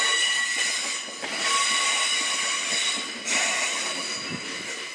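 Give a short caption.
A train running past on the tracks.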